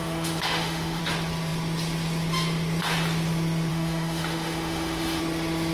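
Metal wire roasting racks knocking and clanking a handful of times as whole roasted lambs are set down and shifted on them, over a steady low machine hum.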